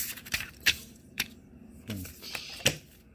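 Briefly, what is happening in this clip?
Packaging being handled on a table: a string of sharp clicks and taps.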